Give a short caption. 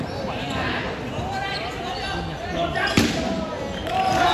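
Volleyball rally.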